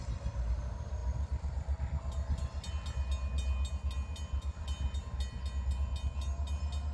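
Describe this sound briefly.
A steady low rumble.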